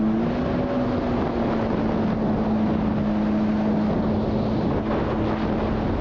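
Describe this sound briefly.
Yamaha GP1800R SVHO jet ski's supercharged four-stroke engine running at speed under open throttle.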